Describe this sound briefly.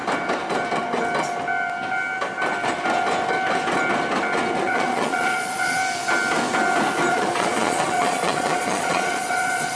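Railway level-crossing alarm ringing in a steady, pulsing two-tone pattern while an Iyotetsu train passes, its wheels clattering over the diamond crossing where the railway crosses the tram tracks.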